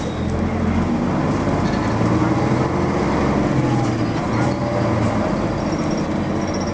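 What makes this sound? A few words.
bus engine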